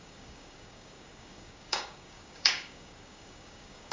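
Plastic push button on a portable tyre-inflator compressor's control panel clicking as it is pressed to raise the set pressure: two sharp clicks about two-thirds of a second apart near the middle, and a fainter one near the end.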